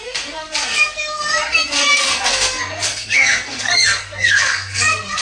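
Several young children's voices calling out and squealing over one another, high-pitched with rising and falling glides. There is a faint steady hum underneath.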